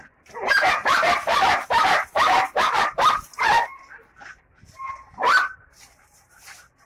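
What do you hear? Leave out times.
Belgian Malinois barking hard in rapid volleys at a man on the other side of the yard fence: territorial guarding.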